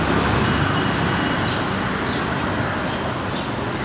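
Steady street traffic noise, with a few faint short high chirps over it.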